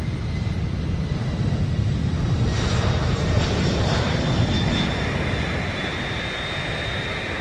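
Large jet aircraft: a steady roar of engines and rushing air with a thin high whine, a little louder from about two to five seconds in.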